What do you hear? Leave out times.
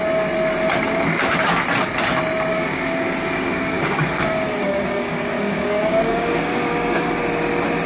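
Diesel JCB 3DX backhoe loader digging a trench.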